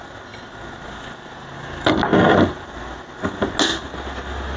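Tabletop handling: a sharp knock about two seconds in with a short clatter after it, as the glass vinegar bottle is capped and set down, then a couple of light clicks. A low steady rumble sets in near the end.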